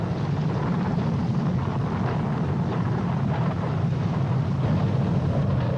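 Steady, loud, low rumble of the aircraft filming from overhead, mixed with wind noise on the microphone.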